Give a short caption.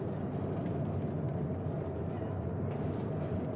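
Small tourist train running through a salt-mine tunnel, heard from inside its open carriage: a steady, low-pitched running noise that does not let up.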